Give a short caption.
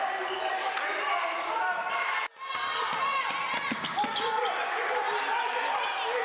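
Live basketball game sound in a gymnasium: a ball dribbling and bouncing on the hardwood court, with a steady mix of players' and spectators' voices.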